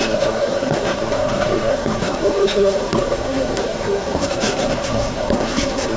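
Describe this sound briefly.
Soft-lead pencil writing on paper, faint.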